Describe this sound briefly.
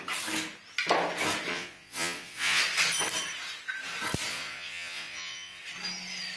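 Stick (arc) welding on a joint of a stainless steel railing pipe: the electrode arc crackles and sputters in short, irregular runs with brief breaks between them.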